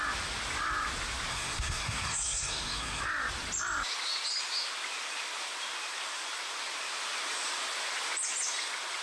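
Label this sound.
crow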